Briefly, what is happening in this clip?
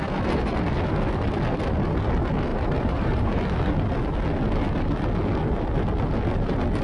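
Motorcycle cruising at a steady speed: a constant rush of wind over the microphone mixed with the bike's running noise, with no changes in speed or pitch.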